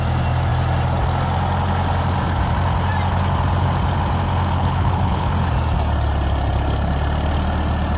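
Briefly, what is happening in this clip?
Farmall M tractor's four-cylinder gasoline engine running steadily at a low, even pitch.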